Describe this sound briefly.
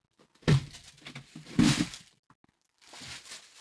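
Handling noise as a ball of yarn is held over a plastic bag.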